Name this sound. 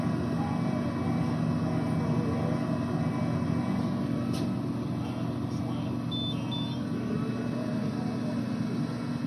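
exhaust fan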